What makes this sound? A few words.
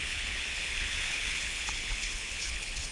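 surf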